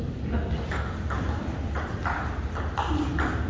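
Table tennis rally: the ball clicking off the rackets and the table in quick alternation, about two sharp hits a second.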